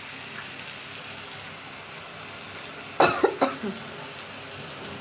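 Onion-tomato masala sizzling steadily in a kadai, with one sharp cough a little past three seconds in and two shorter coughs right after; the coughs are the loudest thing.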